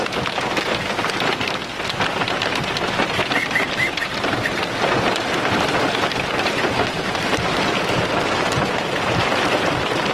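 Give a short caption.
Small hailstones falling heavily: a dense, steady clatter of countless tiny impacts.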